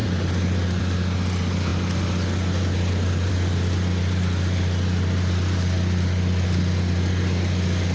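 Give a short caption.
Diesel generator running at a constant speed, a loud, steady low drone that does not change in pitch.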